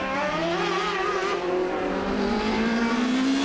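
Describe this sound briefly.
Open-cockpit sports prototype race car engine revving hard at racing speed. Its pitch falls and climbs again through the corners.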